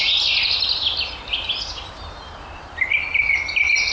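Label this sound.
bird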